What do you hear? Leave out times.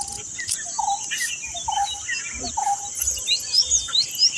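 Rural evening ambience: a steady high insect drone, like crickets, under scattered bird chirps.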